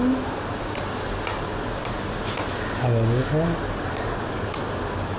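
African grey parrot making two short voice-like mimicked sounds, the first rising in pitch at the start and the second, wavering, about halfway through. Between and after them comes a run of faint sharp clicks, roughly two a second.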